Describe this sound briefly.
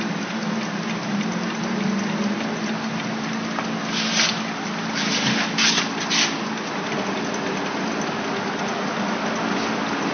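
Mechanical clocks ticking: a rapid fine ticking over a steady low hum.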